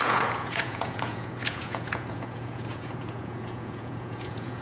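Plastic clamshell herb container being opened and handled, a quick run of crackles and clicks in the first two seconds, then fainter crinkles as basil leaves are pulled out. A low steady hum sits underneath.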